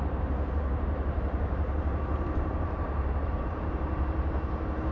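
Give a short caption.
Steady low rumble of a Sealink car ferry's engines and deck machinery, with a faint held hum above it.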